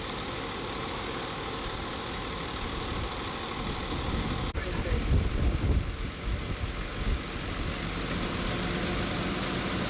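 Fire engine running steadily at the pump panel, with its large-diameter supply hose connected. About four and a half seconds in, the sound changes abruptly to a heavier, uneven low engine rumble from a fire department pickup truck idling with its trailer.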